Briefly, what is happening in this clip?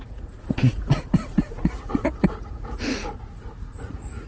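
Golden retriever panting right at the microphone.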